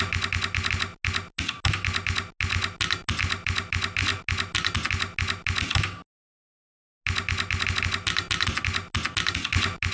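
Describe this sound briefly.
Typing on a computer keyboard.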